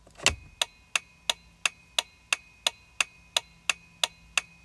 Sound effects > Vehicles
Jeep Wrangler Turn Signal
Turn signal/blinker on a Jeep Wrangler Sahara.
auto, turn-signal, Jeep, car, blinker, automobile